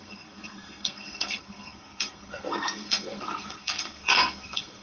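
Cumin seeds and dried red chillies crackling in hot oil in a kadai, a scattering of sharp, irregular pops and ticks, the loudest about four seconds in: the seeds spluttering as a tempering (tadka) starts in well-heated oil.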